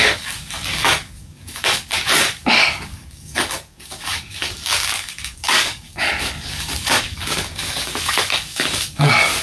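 Wrapping paper and packing material being torn and crumpled by hand in irregular rustling bursts with sharp crinkles, as a tightly wrapped package is worked open.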